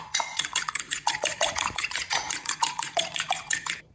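Metal fork clinking rapidly against a glass bowl while beating egg, several quick clinks a second. The clinking stops abruptly about three and a half seconds in.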